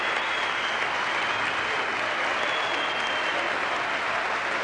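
A large audience applauding steadily, a dense even clapping.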